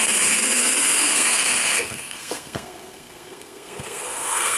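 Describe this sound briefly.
Long, steady hiss of a draw on a rebuildable dripping atomizer vape with its coil firing.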